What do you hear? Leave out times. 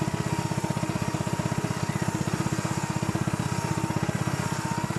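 Portable circular sawmill driven by a flat belt from a steam traction engine, running with a steady, loud mechanical noise and a high whine that wavers in pitch.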